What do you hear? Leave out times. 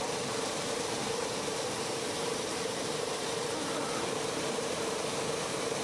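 Brush-roller potato peeling and washing machine running steadily: its motor-driven rollers turn with a constant hum under an even hiss of spray water.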